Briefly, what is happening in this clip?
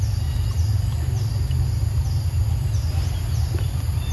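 Steady low rumble with a pig-tailed macaque chewing mango close by.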